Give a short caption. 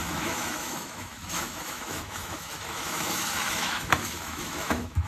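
A soaked, heavily lathered sponge being squeezed and kneaded by hand, squelching wetly with a steady crackle of foam.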